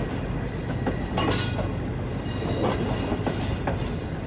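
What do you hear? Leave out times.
Pakistan Railways Green Line Express passenger coaches rolling past slowly as the train pulls away from the station. The wheels clack over the rail joints.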